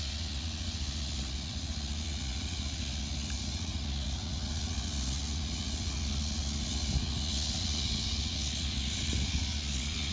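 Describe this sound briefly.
An engine running steadily under a strong hiss of hot tar being sprayed from a hand-held lance.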